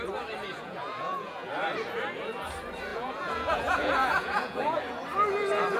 Part of the preperations for Maienzug is the shooting of two canons. People are obviously enjoying this archaic event.